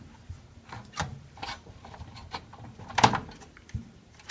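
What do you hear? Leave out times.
Plastic wiring-harness connectors being worked off a washing-machine timer by hand: scattered, irregular plastic clicks and rubs.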